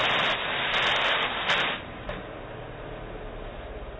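Car exhaust rushing loudly out of the tailpipes as the engine is revved, then dropping sharply back to a low steady idle about one and a half seconds in. The party noise-makers on the pipes add no sound of their own.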